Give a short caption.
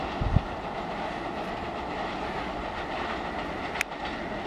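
Passenger train coaches rolling away over curved track and points, a steady noise of wheels on rail with a thin, steady high whine.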